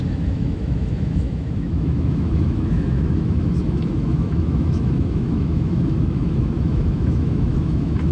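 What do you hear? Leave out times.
Steady low rumble of an airliner's noise around an Airbus A320 before departure.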